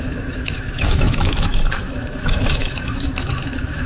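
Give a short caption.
Riding noise from a bicycle on the move: a steady low rumble and hum.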